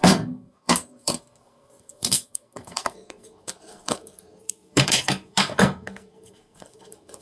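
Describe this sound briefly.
Handling noise from a cardboard smartphone box on a desk: scattered taps, knocks and scrapes.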